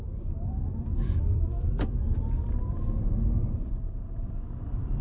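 Tata Punch EV's electric motor whining and rising steadily in pitch as the car accelerates hard from a standing start, over a low rumble of tyre and road noise inside the cabin. A single sharp click about two seconds in.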